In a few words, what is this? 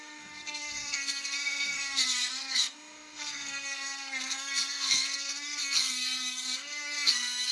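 rotary tool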